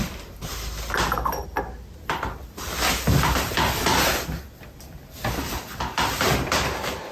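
Light taps and knocks of a turned brass box being handled and set down on the lathe's metal bed, with a low thump about three seconds in, fading out near the end.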